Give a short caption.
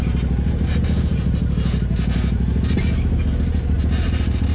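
Polaris RZR Turbo S side-by-side's turbocharged twin-cylinder engine running under way, heard from inside the cab, with frequent knocks and rattles from the chassis over the rutted dirt trail.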